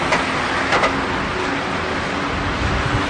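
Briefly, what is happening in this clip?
Road traffic: car engine and tyre noise over a steady hiss, the engine note shifting in pitch.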